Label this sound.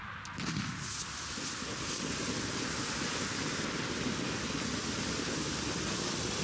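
firework fountain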